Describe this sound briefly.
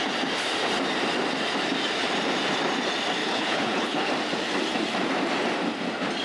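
R160B Siemens subway train pulling away past the platform.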